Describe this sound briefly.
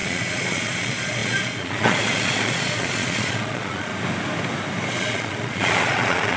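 Desktop ink-tank inkjet printer printing: the print-head carriage shuttles back and forth with a steady mechanical whir.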